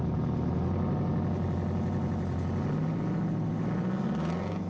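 A large engine running loudly and steadily, revving up briefly near the end.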